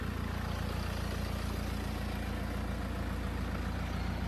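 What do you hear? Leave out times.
2016 Hyundai Avante AD's engine idling steadily, heard close up in the open engine bay.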